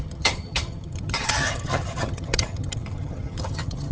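Metal ember shovel scraping and clinking as it spreads glowing wood embers across the grill's firebox floor, with scattered sharp clicks and a longer scrape about one and a half seconds in, over a low steady rumble.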